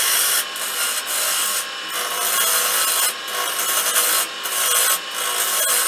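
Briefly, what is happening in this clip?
Turning tool cutting a spinning algarrobo wood blank on a wood lathe: a loud scraping hiss that breaks off briefly several times as the tool lifts from the wood.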